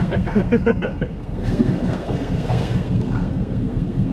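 Wind buffeting the microphone over the low rumble of a boat and sea water, with a quick run of clicks in the first second.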